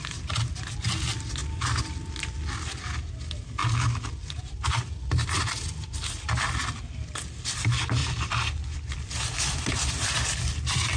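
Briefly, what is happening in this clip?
Paradichlorobenzene mothballs crunching and crumbling as gloved hands squeeze and rub them in a bed of granular mothball powder: irregular gritty crackles and scrapes.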